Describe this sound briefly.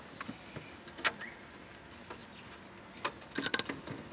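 Scattered light clicks and knocks of a plastic refrigerator evaporator cover and its wiring being handled.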